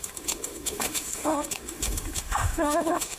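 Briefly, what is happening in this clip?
Asil rooster pecking seed grain from a hand, a quick, irregular run of sharp little clicks.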